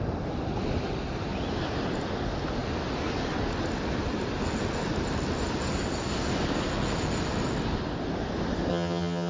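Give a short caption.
Surf breaking and washing around the legs in the shallows, a steady rushing with wind buffeting the microphone.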